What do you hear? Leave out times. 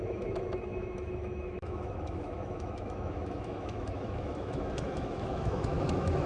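Model railway trains running along the track past a station platform.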